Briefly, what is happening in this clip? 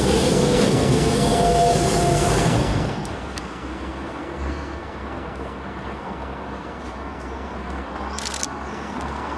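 Low-floor tram passing close, its wheels rumbling on the rails with a brief squeal as it takes the curve.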